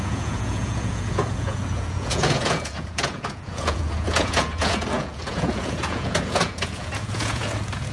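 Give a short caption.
A heavy truck crane's engine running with a steady low drone.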